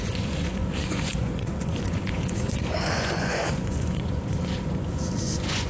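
Thin plastic film of an individually wrapped cheese slice crinkling as the slice is peeled out of it, in small crackles with a louder rustle about three and a half seconds in.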